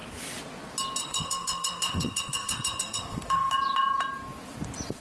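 Wind chimes ringing: a quick run of strikes with lingering tones starting about a second in, then a second cluster with different notes around three and a half seconds in.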